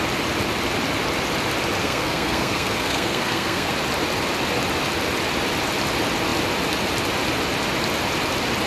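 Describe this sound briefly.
Steady rain falling on grass and puddles.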